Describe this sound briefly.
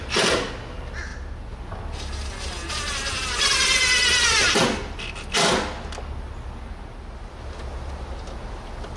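Cordless drill driving screws into the house wall: a series of short whining motor runs, the pitch shifting as it speeds up and bogs under load, with pauses between screws.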